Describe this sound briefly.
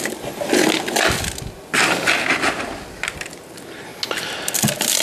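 Bony, stony soil being poured by hand into a small box around a thin metal culvert pipe, in several separate pours with short gaps between.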